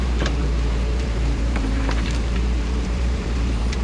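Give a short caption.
Compact excavator's diesel engine running steadily close by, its pitch shifting slightly as the hydraulics work the arm, over water rushing through the breach in a beaver dam. A few sharp knocks come through now and then.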